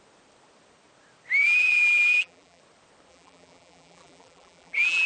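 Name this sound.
marmot whistle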